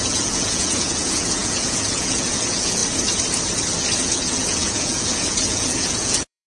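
Heavy rain pouring down as a steady hiss of water that cuts off suddenly about six seconds in.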